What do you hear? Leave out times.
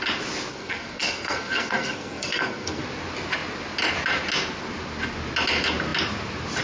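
Metal tools clicking and clinking irregularly as a threaded bearing-race puller is turned and tightened with a spanner, pressing steering-head bearing races into a motorcycle frame's head tube.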